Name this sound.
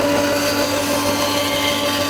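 power tool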